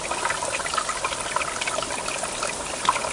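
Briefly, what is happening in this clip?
River water flowing with a steady trickling, babbling sound.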